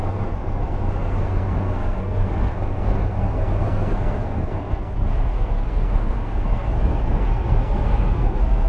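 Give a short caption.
Onboard motorcycle ride at a steady road speed: a constant low engine drone under dense wind and road rush.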